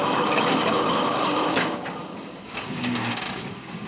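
Automatic fly ash brick machine's hydraulic press working: a loud, dense rattling until about two seconds in, then quieter as the press head lifts off the pressed bricks, and one sharp bang near the end.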